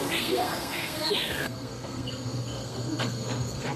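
Indoor rainforest exhibit ambience: a steady hiss of trickling water with a short raspy animal call that rises and falls over about a second. Under two seconds in, the sound cuts abruptly to a steady low hum.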